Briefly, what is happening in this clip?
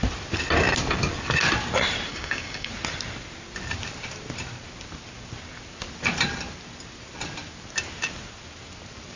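Scattered light clicks and ticks with a few sharper knocks, from sugar gliders scrabbling over a ceramic saucer and the cage floor as they eat mango.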